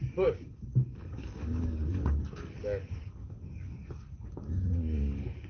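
Beef cows lowing: two short, low moos, one about one and a half seconds in and one about four and a half seconds in.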